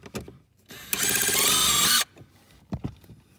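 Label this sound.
impact driver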